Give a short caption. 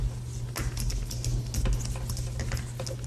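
Screwdriver driving a small screw into the plastic cover of an inline cord power switch: scattered clicks and scrapes of the bit and of the housing being handled.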